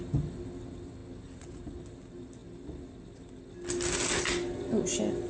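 A deck of tarot cards handled and shuffled by hand, with small clicks and rustles. About three and a half seconds in comes a brief, louder flurry of cards, as the deck is riffled or spread out onto the table.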